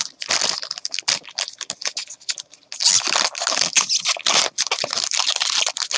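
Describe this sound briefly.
Foil trading-card pack wrapper crinkling and tearing in irregular bursts, with stiff plastic card holders being handled.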